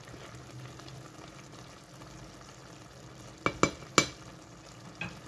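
Pot of red kabsa, rice and chicken in tomato sauce, simmering with a steady low sizzle as it nears done, stirred gently with a wooden spoon. About three and a half seconds in, three quick knocks as the wooden spoon is tapped against the metal pot.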